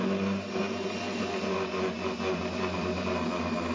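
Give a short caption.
Power drill running steadily with a 3/4-inch bit boring through the thin plastic top of an aquarium canopy.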